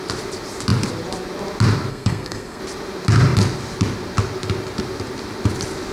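A football being kicked and bouncing off a hard, glossy stage floor as a boy dribbles it. It makes a string of irregular thumps, the loudest about three seconds in.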